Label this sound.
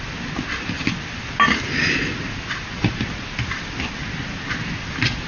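scissors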